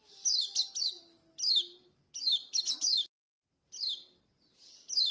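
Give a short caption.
Recorded begging calls of young white-eyes (kecial kuning) calling for their parents, a lure call used to draw adult white-eyes.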